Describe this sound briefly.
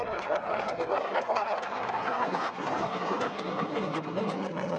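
Saab JAS 39 Gripen single-engine jet fighter flying a display, its loud jet noise sweeping and phasing as it passes and climbs.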